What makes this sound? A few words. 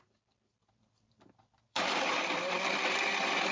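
blender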